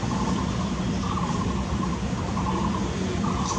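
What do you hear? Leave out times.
Steady low background hum with faint, irregular short sounds higher up over it.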